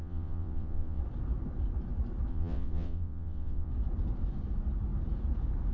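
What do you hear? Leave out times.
A car on the move: a steady low rumble of road noise and engine.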